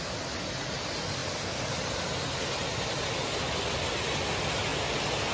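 Small mountain stream cascading over rocks: a steady rush of water that grows slightly louder.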